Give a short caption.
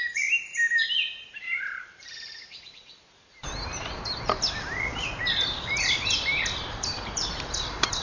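Birds chirping and singing over a faint outdoor hiss.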